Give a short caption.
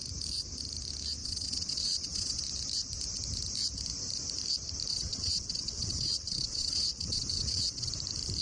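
Large brown cicada (Graptopsaltria nigrofuscata) singing.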